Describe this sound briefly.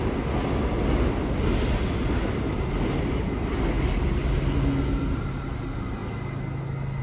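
R68-series New York City subway train pulling into an underground station: a rumble of steel wheels on rail that grows louder as it nears, with a few clacks.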